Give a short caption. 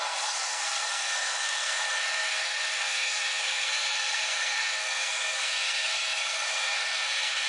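A power tool grinding steel steadily, shaving down the sides of the threads on a knife's rat-tail tang.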